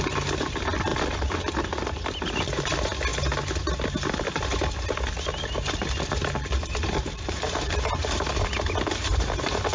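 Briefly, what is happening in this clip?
A crowd of ducklings scrabbling and pecking in a metal bowl: a dense, constant patter of small taps and scratches from bills and feet on the metal, with a few faint peeps.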